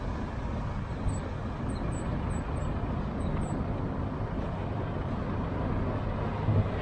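Steady low rumble of city street traffic, with a few faint, high, short chirps about one to three and a half seconds in.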